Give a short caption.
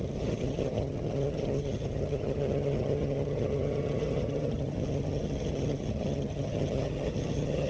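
Heavy, steady wind buffeting on the action camera's microphone while riding at speed, drowning most else. Under it the Suzuki Bandit's inline-four engine is faintly heard, its note rising and falling with the throttle several times.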